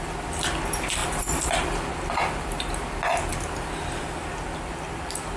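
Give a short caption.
Eating sounds of chewing a mouthful of chow mein noodles.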